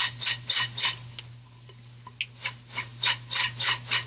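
Popped popcorn rustling against a glass bowl as it is tossed: a run of short, faint swishes, about three a second, that stops for about a second and then starts again.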